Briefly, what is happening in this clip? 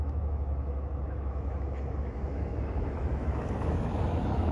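Wind rumbling on the microphone.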